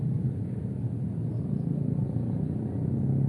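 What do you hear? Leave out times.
Steady low outdoor rumble of background noise, unevenly rising and falling.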